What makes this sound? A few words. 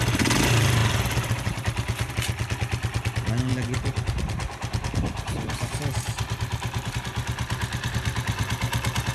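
motorcycle engine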